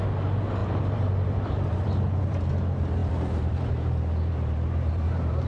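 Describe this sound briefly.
Steady low hum of a running engine over an even wash of outdoor noise.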